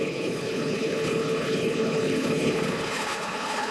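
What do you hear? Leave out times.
John Deere 7260R tractor's six-cylinder diesel engine running steadily under load while pulling a seven-furrow plough through the soil.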